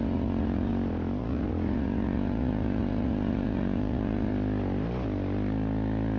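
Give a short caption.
2017 Yamaha Raptor 700R quad's single-cylinder four-stroke engine running under way, its revs rising and falling again and again with the throttle.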